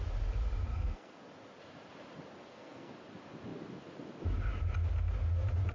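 Wind buffeting a board-mounted action camera's microphone, mixed with the rush of sea water past a kite foilboard. The low buffeting drops away about a second in and comes back near the end, leaving a steady hiss in between.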